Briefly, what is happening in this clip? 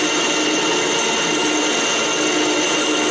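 Metal lathe running while its tool takes a cut along a metal bar under a copy attachment: a steady machine sound with a high, even whine.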